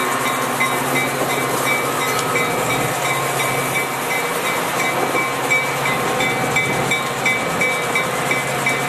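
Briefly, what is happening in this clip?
Union Pacific diesel switcher locomotive moving slowly, hauling Metra bi-level gallery coaches.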